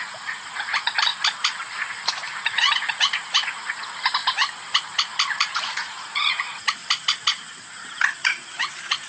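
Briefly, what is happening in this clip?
Common moorhen (mandar batu) calls recorded for use as a hunting lure call.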